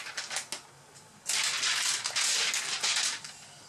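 Protective plastic film being peeled off a new laptop display panel: a few light clicks, then a crackling, rustling tear lasting about two seconds.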